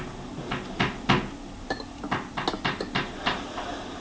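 Boxing gloves landing and boxers' feet shuffling on the ring canvas: about a dozen irregular sharp slaps and thuds, the strongest about half a second in and near the end.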